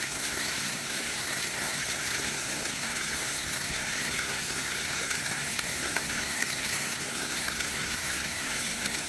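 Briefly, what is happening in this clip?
Shallow stream water trickling and running steadily over moss and stones.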